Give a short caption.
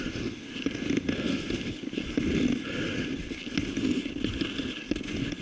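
Åsnes skis sliding and scraping over snow in a steady striding rhythm.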